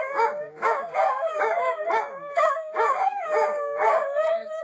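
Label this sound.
dog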